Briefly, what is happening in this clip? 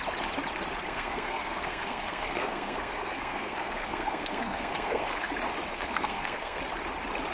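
Steady rushing of a fast, shallow river current running over a riffle.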